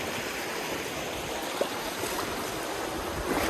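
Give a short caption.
Shallow mountain stream running over rock slabs: a steady rush of water, with a few faint clicks now and then.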